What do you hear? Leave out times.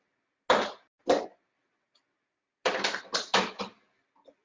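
A plastic salad to-go container being handled: its snap-on lid unclipped and lifted off.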